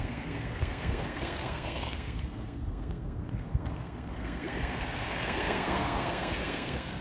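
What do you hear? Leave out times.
Small sea waves lapping and washing over a shallow rocky shore, with a low rumble of wind on the microphone.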